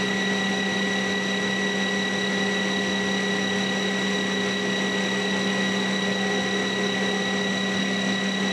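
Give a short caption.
Fecon forestry mulcher running on its tracked carrier.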